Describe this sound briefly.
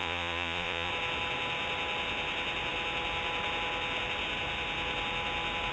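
Remote nest camera's pan-tilt motor humming.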